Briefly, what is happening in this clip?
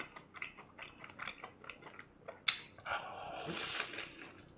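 Chewing and biting of crispy fried chicken in a spicy chilli sauce, with many sharp crunches from the coating.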